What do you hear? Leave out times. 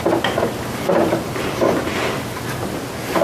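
Spark plug wire boots being handled and pushed onto the towers of a Ford ignition coil pack: about half a dozen short clicks and knocks, spaced irregularly.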